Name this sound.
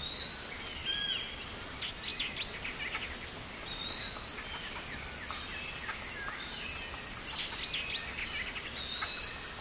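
insects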